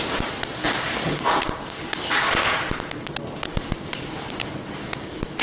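Irregular sharp cracks and snaps, sometimes several in quick succession, over slow swells of hissing noise.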